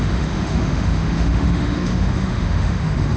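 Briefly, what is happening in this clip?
Steady rumble of city road traffic, with the low hum of passing engines, and faint insects chirping.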